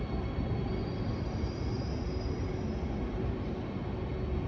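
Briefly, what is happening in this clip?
ICE 2 high-speed trainset pulling in and braking.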